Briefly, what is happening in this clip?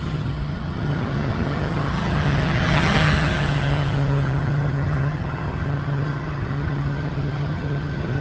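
Street traffic: a steady low engine hum.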